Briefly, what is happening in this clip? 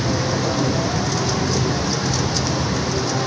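Low murmur of a seated congregation quietly saying names under a steady hiss of room noise.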